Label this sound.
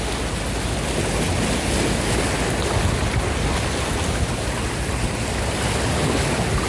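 ocean waves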